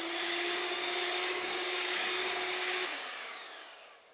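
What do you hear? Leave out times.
Electric hand mixer beating cream cheese filling.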